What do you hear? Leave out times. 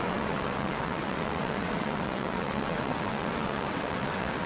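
Steady industrial background noise in a furnace workshop.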